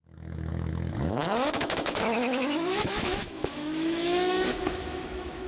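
An engine idles with a low rumble, then revs hard, its pitch rising twice, with sharp pops about one and a half seconds in. It then holds a steady higher note that fades near the end.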